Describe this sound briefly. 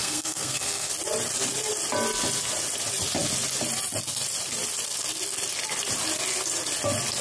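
Beaten eggs sizzling in hot oil and masala in a pot while a wooden spoon stirs them slowly, with a few light knocks of the spoon against the pot.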